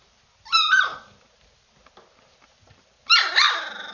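Golden retriever puppies, about three weeks old, giving two high-pitched yelps: a short one just under a second in and a longer one that falls in pitch a little over three seconds in.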